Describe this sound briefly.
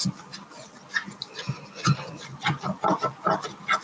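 Wooden popsicle stick stirring a thick dough of white craft glue and talcum powder in a plastic bowl.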